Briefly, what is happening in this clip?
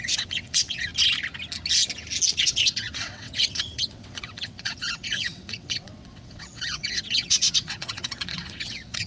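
A flock of budgerigars chattering, many rapid high chirps and warbles overlapping, coming in loud bouts with shorter quieter lulls between them.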